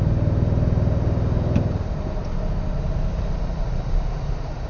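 Low engine and road rumble inside the cab of a 2022 Toyota Tundra with its 3.5-litre twin-turbo V6, driving at low speed. The rumble eases off about two seconds in.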